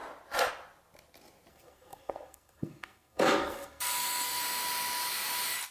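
Knocks of a pocket-hole jig being clamped onto a pine board, and a louder knock about three and a half seconds in. Then a cordless drill runs a pocket-hole bit for about two seconds: a steady whine that cuts off suddenly.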